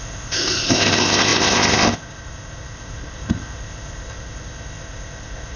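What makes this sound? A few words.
power saw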